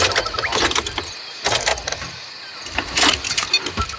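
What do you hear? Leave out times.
Crickets and other night insects trilling steadily.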